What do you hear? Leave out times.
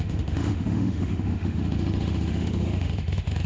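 Motorcycle engine running with a steady low rumble, as a cruiser motorcycle rolls slowly past close by.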